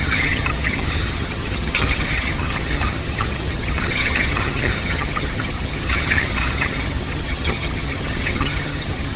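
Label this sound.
rowing oars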